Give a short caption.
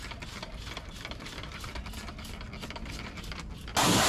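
Pressure washer spraying the underside and wheel well of a car.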